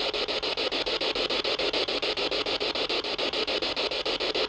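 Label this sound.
hiss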